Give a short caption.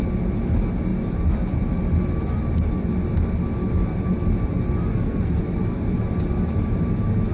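Inside the cabin of an Airbus A340-600 on its takeoff roll.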